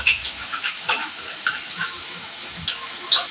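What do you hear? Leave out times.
Soft, irregular ticks and light crackle from a frying pan of ground beef cooking on a gas burner while tomato paste is scraped into it with a wooden spoon.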